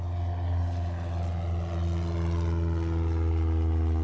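Piston engine and propeller of a light aircraft running steadily, with a low hum and a pitch that rises a little about halfway through.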